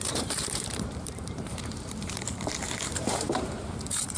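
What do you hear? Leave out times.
Plastic food packaging crinkling and rustling in irregular bursts as it is handled, with scattered light clicks and knocks.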